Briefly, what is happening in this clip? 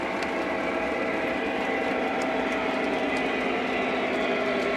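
Lionel O-gauge model trains running on three-rail track.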